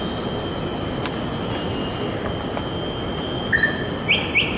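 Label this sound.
frogmouth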